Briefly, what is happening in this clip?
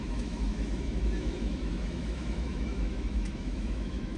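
A train rolling past with a steady low rumble.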